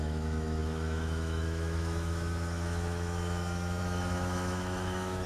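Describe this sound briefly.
1964 Lambretta Series 3 scooter's single-cylinder two-stroke engine pulling in top gear at road speed, with wind rumble.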